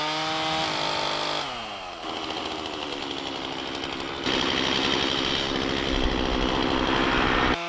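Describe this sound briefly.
Stihl two-stroke chainsaw running at high revs with a wavering engine note, cutting into a hollow water oak limb.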